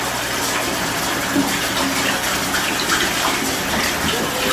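Kitchen sink faucet running, a steady stream of water pouring into the sink.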